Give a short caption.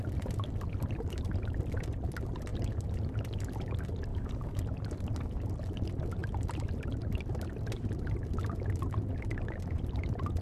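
Steady rushing noise like running or pouring water, unchanging throughout, with a low steady hum underneath: the masking sound bed of a subliminal track.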